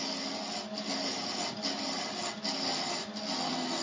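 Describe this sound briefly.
Wood lathe running as a hand-held turning tool cuts a spinning wood blank: a steady motor hum under a continuous scraping cutting noise, broken by many brief momentary dropouts.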